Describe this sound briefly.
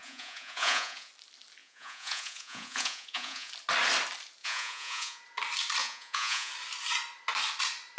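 Irregular scraping, rustling and knocking of a scoop and hands against plastic buckets and a paper sack as plasterboard joint compound is scooped out and mixed.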